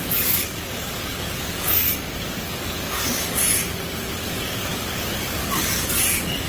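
Automatic apple tray-packing machine running: a steady mechanical rumble from the conveyor and rollers, with short sharp hisses of air every second or two, some in pairs, as its pneumatic suction cups pick up and release apples.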